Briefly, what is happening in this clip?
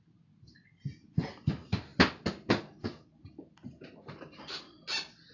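A quick run of about a dozen sharp slaps, small hands smacking a hard surface.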